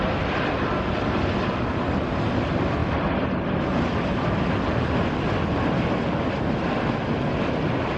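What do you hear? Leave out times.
Boeing 787-9 airliner's jet engines heard from the ground as it passes low on final approach with gear down, a steady, loud rushing noise.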